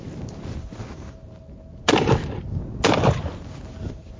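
Handling noise from a double-barrel shotgun's action: two sharp metal clacks about a second apart, each followed by a brief rattle.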